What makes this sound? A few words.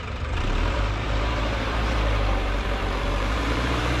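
tractor engine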